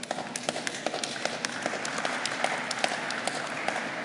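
Audience applauding: scattered claps at first, filling out into steadier applause.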